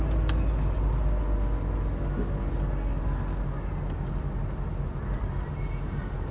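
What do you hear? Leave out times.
Car interior noise while driving slowly.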